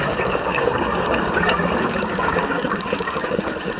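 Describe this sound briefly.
Scuba regulator breathing heard underwater.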